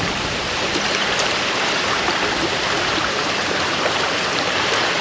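Creek water running steadily over a shallow riffle into a pool.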